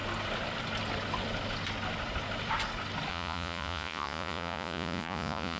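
Boat engine running steadily at low revs, with water splashing and lapping against the hull and a few brief splashes or knocks.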